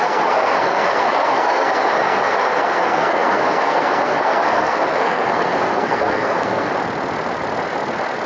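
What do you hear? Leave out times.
Steady rush of wind and rolling rumble from a Zenith CH 650 light aircraft moving along the runway after landing, picked up at its wingtip.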